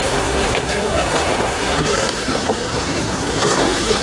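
Raw mutton pieces dropped into a pot of hot tomato masala and stirred in with a steel ladle: several sharp clinks of the ladle against the aluminium pot over a steady hiss of cooking.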